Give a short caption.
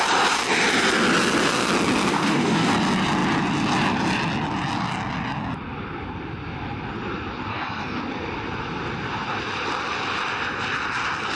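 Fighter jet engines at high power on takeoff, in several cut-together shots: loud, steady jet noise that swells and fades as each aircraft passes, with falling sweeps in pitch.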